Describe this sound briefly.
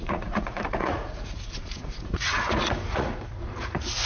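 Plastic push-pin fasteners being prised out of a plastic air-intake duct, making a series of sharp plastic clicks and knocks.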